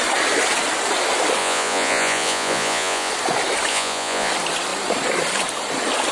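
Floodwater flowing over the ground: a steady wash of moving-water noise.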